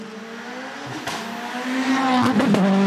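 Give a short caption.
Tuned turbocharged TFSI engine of a Volkswagen Golf Mk2 hillclimb race car accelerating hard uphill, its pitch climbing through the gears.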